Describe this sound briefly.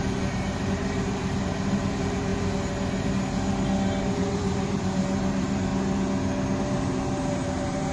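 John Deere self-propelled forage harvester running steadily while chopping maize, its engine and chopping drum giving a constant even-pitched drone, with the tractor pulling the trailer alongside.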